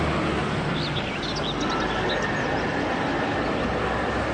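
Street traffic: the engine of a big road vehicle, a tow truck or a double-decker bus, runs over steady road noise, and its low note drops away after about a second and a half. Birds chirp from about a second in.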